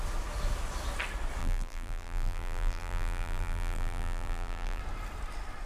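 Wind buffeting the camera microphone on a moving electric bike, a loud steady low rumble, with tyre noise on pavement and a faint steady whine from the e-bike's hub motor.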